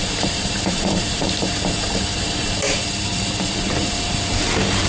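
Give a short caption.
Steady low hiss with a faint hum: background noise of the recording while a model sits on a turning display stand.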